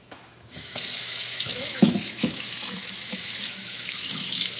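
Kitchen faucet running into a stainless steel sink: the water comes on about a second in and keeps up a steady splashing hiss, with a single sharp knock about two seconds in.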